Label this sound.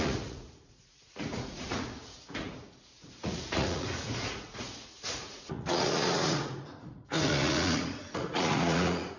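power tool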